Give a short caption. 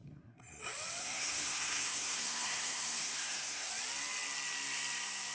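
Electric motor and propeller of a Dynam Albatros RC biplane running, a whine whose pitch dips and rises as the throttle is worked.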